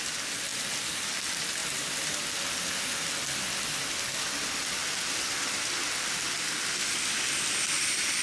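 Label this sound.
hiss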